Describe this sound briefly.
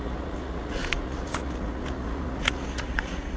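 Mercedes-Benz Citaro G C2 articulated city bus standing with its engine idling, a steady hum with several sharp clicks.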